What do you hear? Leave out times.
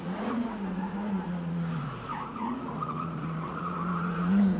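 Toyota MR2 (AW11) driven hard through a gymkhana cone course: its engine revs rise and fall again and again as it accelerates between cones and brakes, with tyre squeal in several stretches through the turns.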